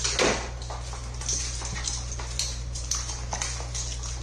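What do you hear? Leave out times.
Two dogs play-wrestling.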